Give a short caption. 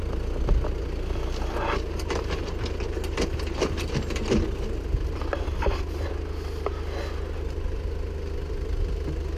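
Homemade backhoe's Mercedes-Benz 123 2.0-litre engine running steadily while the arm digs, with scattered clanks and scrapes of the bucket in stony soil.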